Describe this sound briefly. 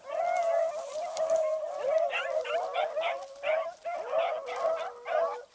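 A pack of rabbit hounds baying together, many overlapping voices in a continuous chorus of short, rapid cries: the dogs are running a rabbit's scent trail.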